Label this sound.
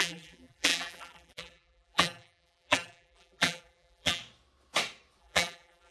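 meat chopping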